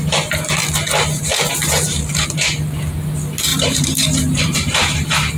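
Tarot cards being handled: faint, irregular light clicks and taps, over a steady low hum.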